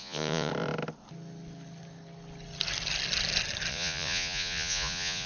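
Bass boat's electric trolling motor running with a steady low hum, briefly louder at first, then settling about a second in. A soft hiss joins it about halfway through.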